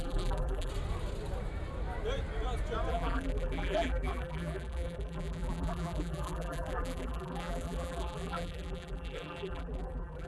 Hillbrow, Johannesburg, South Africa - Eviction
Eviction without relocation of tenants. ‘Jozi my Jozi’ field recording of an eviction in process on quartz street downtown.